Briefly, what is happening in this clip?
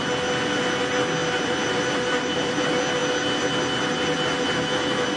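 Sujata mixer grinder blending a milky banana shake in its tall jar. A few sharp knocks and clinks come first.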